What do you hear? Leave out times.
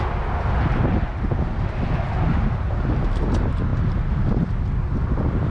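Steady wind rushing over the microphone of a camera on a moving bicycle, with traffic noise from the causeway road alongside.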